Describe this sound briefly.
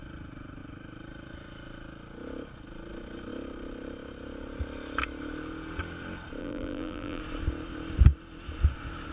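Beta 350 four-stroke enduro motorcycle engine running under way on a dirt track. The engine pitch falls and rises with the throttle.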